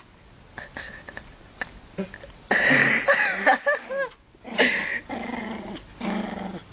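Dogs growling in a scuffle between an American Staffordshire terrier mix and a Pekingese, in several loud bursts, the first about two and a half seconds in.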